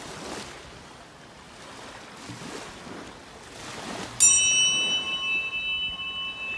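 Ocean surf washing in slow swells. About four seconds in, a healing tuning fork is struck and rings on with several clear high tones.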